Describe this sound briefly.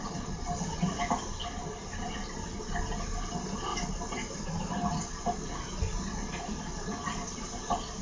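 Thin stream of water running from a bathroom faucet and splashing into a ceramic vessel sink.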